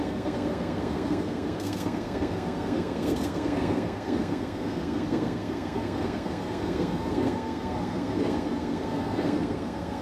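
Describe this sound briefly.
Running noise heard aboard a JR West 221 series electric train at speed: a steady rumble of wheels on rail, a faint steady whine from the motors and gears, and scattered light clicks from the track.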